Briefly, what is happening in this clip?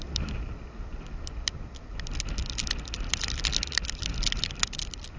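Storm wind buffeting the microphone with a steady low rumble over breaking surf.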